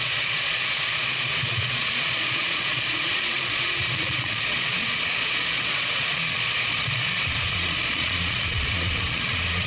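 XF4001 stage wheel firework burning on its pole, its spark-throwing charges giving a steady, even hiss, with a few low rumbles underneath.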